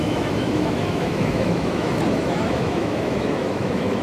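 Ocean surf breaking on a sandy beach: a low, steady rush of noise.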